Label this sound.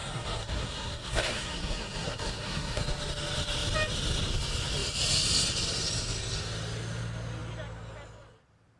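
fire engine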